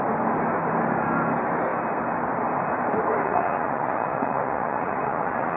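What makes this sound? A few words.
players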